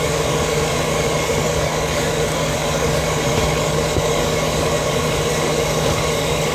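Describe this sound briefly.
Steady low machine hum with a constant low tone, broken by a couple of faint ticks.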